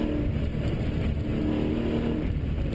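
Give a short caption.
Dodge Challenger SRT8's V8 engine under hard acceleration, heard from inside the cabin; the engine pitch climbs and drops again several times as it is driven through the gears, with steady road and wind noise underneath.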